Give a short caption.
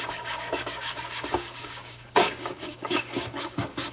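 A cloth rubbed back and forth over the textured plastic back housing of a wall clock, in irregular scrubbing strokes with a few sharp knocks.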